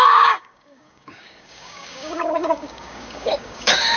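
A boy gagging and groaning from the burn of a hot piri piri pepper: a loud, rough retch at the start, a pause and a breath, then a wavering groan, with another loud retch at the end.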